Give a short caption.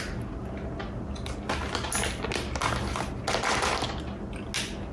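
Scattered light clicks and rustles from handling and eating gummy candies.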